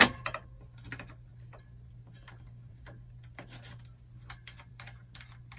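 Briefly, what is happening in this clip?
Irregular light metallic clicks and ticks of a bicycle front wheel being seated in the fork dropouts and its quick-release skewer being fitted by hand.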